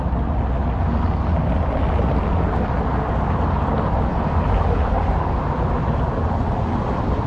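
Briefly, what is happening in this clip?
Street traffic: a steady low rumble.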